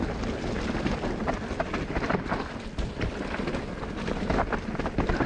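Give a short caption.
E-mountain bike descending a dirt forest singletrack at race speed: a continuous rumble of tyres on the trail, with constant rattling and knocking from the bike over bumps and roots.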